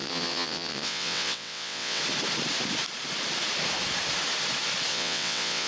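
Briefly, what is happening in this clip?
Tall waterfall plunging into its plunge pool: a loud, steady rush of falling water, with a brief dip in level late on.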